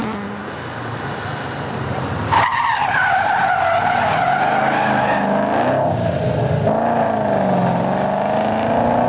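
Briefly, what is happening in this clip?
Rally car engines at full throttle, one car after another, with the revs climbing and dropping again and again through gear changes and lifts.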